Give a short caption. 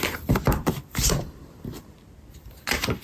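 A coin scraping the silver coating off a paper Banco scratch card in quick, short strokes.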